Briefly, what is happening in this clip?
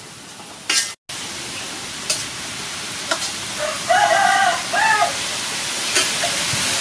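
Beef frying in a hot wok as it is stirred, a steady sizzle with clicks and scrapes of a metal spoon and spatula against the pan.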